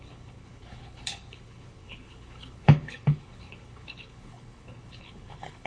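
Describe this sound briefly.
Dungeness crab shell being picked and cracked apart by hand.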